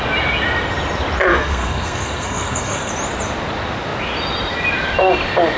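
Carpenter frogs and green frogs calling in mating season: one loud call about a second in and a quick run of three or four calls near the end, each dropping in pitch. Birds sing faintly in the background.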